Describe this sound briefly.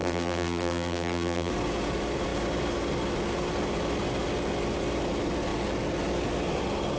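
Outboard motors running steadily at cruising speed on a fast-moving motorboat, with the rush of the churning wake and wind over the water.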